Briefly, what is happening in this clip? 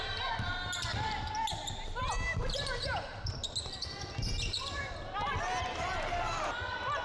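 Basketball game sound in a gym: a basketball bouncing on the hardwood court again and again, with players' voices calling out.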